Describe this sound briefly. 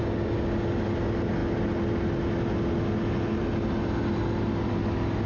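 Just Aircraft Highlander light aircraft in cruise: a loud, steady engine and propeller drone with air noise, heard from inside the cockpit.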